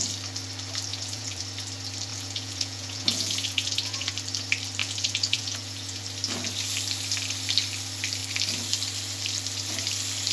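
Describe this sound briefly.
Raw potato chunks frying in hot oil in an aluminium kadai, sizzling and crackling.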